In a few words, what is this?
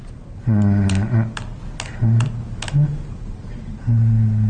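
keyboard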